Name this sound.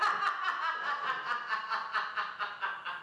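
laughter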